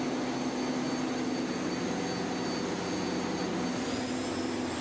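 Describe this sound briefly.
A loud, steady machine hum with a high whine above it.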